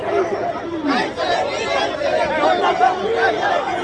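A close-packed crowd of mostly male voices, many people talking and calling out over one another at once.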